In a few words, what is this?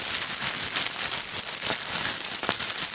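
gift wrap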